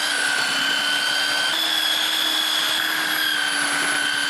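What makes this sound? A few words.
belt sander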